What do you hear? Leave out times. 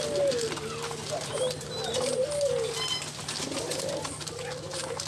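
A cage of Barbary doves cooing over and over, one coo running into the next, with short high chirps now and then.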